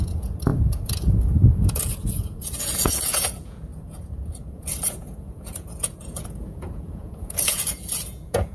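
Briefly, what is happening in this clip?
Scattered light clinks, scrapes and knocks as an engine oil dipstick is drawn from and pushed back into its tube and a plastic funnel is handled in the oil filler neck while oil is topped up. A low handling rumble sits over the microphone.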